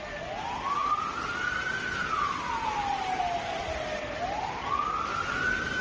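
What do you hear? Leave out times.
A siren wailing slowly.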